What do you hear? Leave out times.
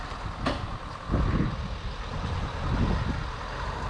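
Ford F-250 Super Duty pickup engine running under load as it slowly pulls a fifth-wheel travel trailer forward.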